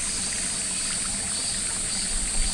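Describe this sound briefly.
Outdoor forest ambience: a steady high hiss with repeated chirping.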